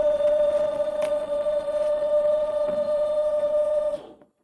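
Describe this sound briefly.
Cardboard and paper trash compactor running with a steady motor hum.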